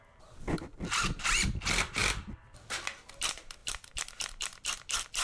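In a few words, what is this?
impact driver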